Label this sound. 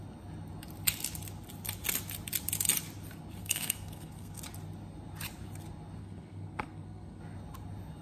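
onion skin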